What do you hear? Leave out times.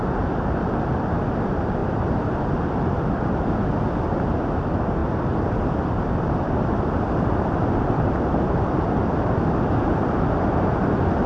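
Steady, unbroken rushing of the fast-flowing Bow River near Bow Falls.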